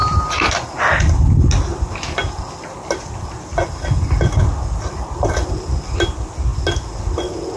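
Wire whisk clicking and scraping against a stainless-steel mixing bowl as a mixture is stirred: light, irregular ticks a few times a second, with a louder ringing metal clink at the start.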